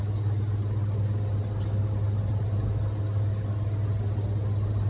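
Rooftop HVAC equipment running, a steady low hum with faint overtones above it.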